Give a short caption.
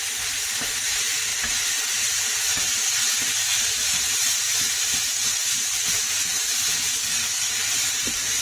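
Ground turkey, zucchini and red onion sizzling in a hot skillet while being stirred with a wooden spoon: a steady frying hiss.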